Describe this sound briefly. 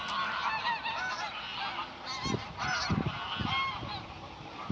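A large mixed flock of gulls and other waterbirds calling in a dense, continuous chorus of many overlapping short cries.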